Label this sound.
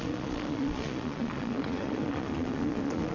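knock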